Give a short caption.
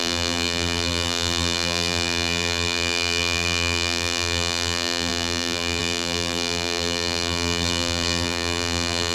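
The four Progress D-18T turbofans of an Antonov An-124-100 running at taxi power: a steady high-pitched whine over a broad rush.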